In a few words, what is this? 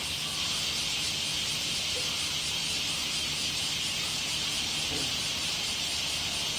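cicadas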